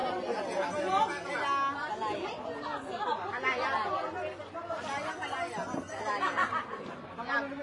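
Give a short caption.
Crowd chatter: many people talking at once around a registration table.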